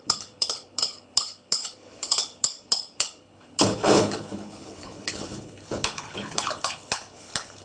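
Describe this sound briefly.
A metal spoon clinking and scraping against a ceramic plate and bowl as chopped egg, gherkins and onion are pushed in.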